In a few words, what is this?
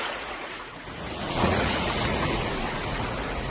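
ocean waves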